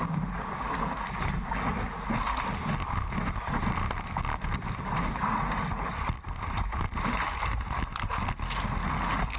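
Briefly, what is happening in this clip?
Wind buffeting the microphone of a camera mounted on a stand-up paddleboard's deck, over the continuous rush and splash of water as the board rides a breaking wave.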